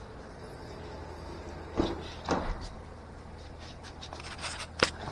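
Footsteps on a concrete floor, then the driver's door of a 2018 Ford Escape unlatching with a sharp click near the end, over a steady low hum.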